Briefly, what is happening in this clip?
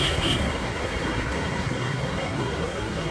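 Steady wind rush and road noise from riding a motorbike, with its engine running underneath.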